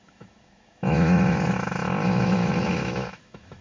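Tesla Model 3's novelty fart sound, the whoopee-cushion feature of its Emissions Testing Mode, played through the car's cabin speakers: one long drawn-out fart that starts suddenly about a second in and lasts about two and a half seconds.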